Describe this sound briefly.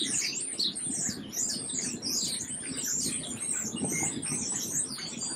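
A flock of house sparrows chirping without a break, many short, high chirps overlapping.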